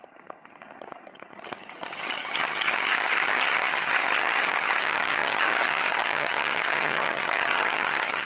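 Audience applauding. It begins as scattered claps and swells to full, steady applause about one and a half to two and a half seconds in.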